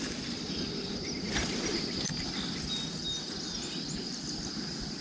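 Insects trilling steadily in the grass, with a single sharp click about two seconds in.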